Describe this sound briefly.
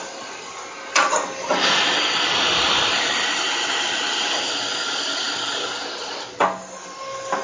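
Delta AUB0812HH 80 mm DC brushless computer fan, powered straight from a molex connector, running as a steady rush of air like a vacuum cleaner.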